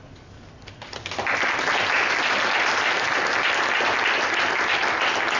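Audience applauding, with a dense patter of clapping that starts about a second in and stops just before the end.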